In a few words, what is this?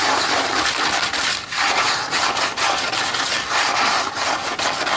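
toilet brush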